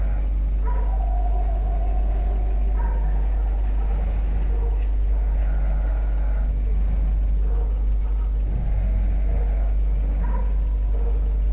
Pod Lipą, Borsuki, Poland - (835a AB) midnight crickets
Recording of midnight crickets, some tenants snoring (could be mine), and some unknown machine pitch.
Recorded in AB stereo (17cm wide) with Sennheiser MKH8020 on Sound Devices MixPre6-II